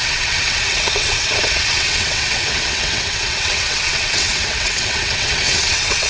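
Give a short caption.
Wind rushing over the microphone of a camera mounted on a BMW R 1200 RT touring motorcycle at road speed: a steady hiss over a low rumble of the flat-twin engine and tyres.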